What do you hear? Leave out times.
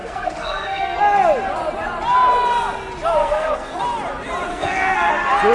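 Wrestling shoes squeaking in short chirps on the vinyl mat, mixed with shouting voices in a large gym hall.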